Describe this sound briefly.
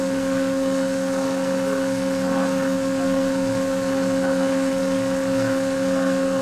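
Steady machine hum from the beam-testing rig's equipment, made of several constant tones.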